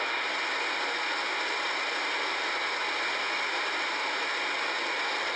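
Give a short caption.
Steady static hiss from an Icom communications receiver tuned to 119.900 MHz AM on the airband, squelch open with no transmission on the channel.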